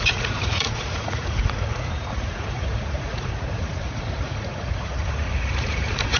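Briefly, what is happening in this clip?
Footsteps on the rocks and gravel of a creek bed: a few scattered crunches and clicks of stone.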